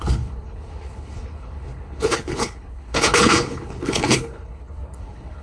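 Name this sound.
objects handled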